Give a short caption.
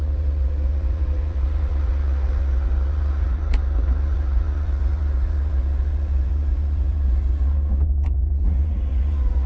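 A 2005 Kia Sportage's engine idling, heard inside the cabin as a steady low rumble, with scattered clicks from switches and handling.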